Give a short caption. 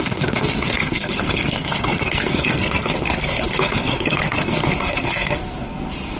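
Water bubbling inside a glass juice-box dab rig as air is drawn through it by mouth.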